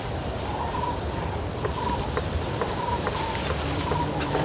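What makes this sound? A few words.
bird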